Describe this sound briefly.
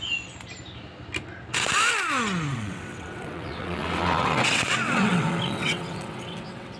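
A handheld power wrench with an 8 mm socket spinning out the bolts of a Honda Beat scooter's CVT cover. There are about ten short bursts, each starting sharply and winding down in a falling whine.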